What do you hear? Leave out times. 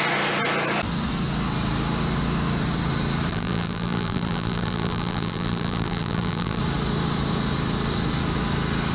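Wood-Mizer LT15 Go sawmill's gasoline engine being restarted after running out of fuel.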